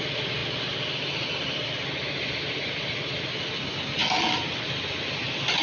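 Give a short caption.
Excavator's diesel engine running steadily.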